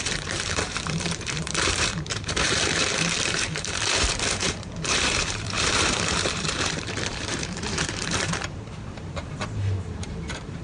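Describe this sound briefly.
Thin plastic bag of sliced bread crinkling and rustling as it is untwisted and handled.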